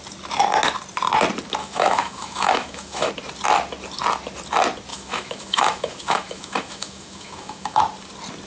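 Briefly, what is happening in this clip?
Pressed Russian chalk egg being bitten and chewed. There are three loud, sharp bite cracks.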